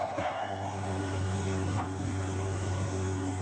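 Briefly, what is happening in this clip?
Komatsu excavator's diesel engine running steadily under hydraulic load as its shear attachment grips and drags heavy Caterpillar D7 undercarriage iron, with metal clanking and scraping and a few sharp metal knocks.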